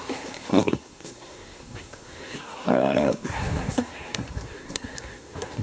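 A person's voice, briefly, about three seconds in, with a few scattered knocks around it.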